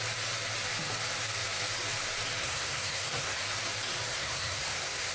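Sliced onions frying in hot oil in a wok, a steady sizzle with a few faint crackles.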